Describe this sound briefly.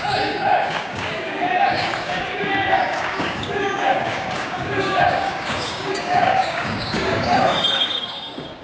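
Basketball dribbled on a hardwood gym floor, the bounces mixed with players' and spectators' voices calling out in the gym.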